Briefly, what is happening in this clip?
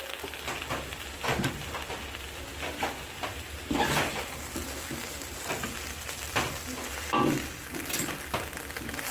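Taro stems and taro chunks sizzling in a hot wok while a metal spatula stirs, scraping and knocking against the pan.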